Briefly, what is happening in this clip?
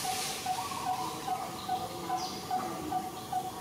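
Outdoor wildlife ambience.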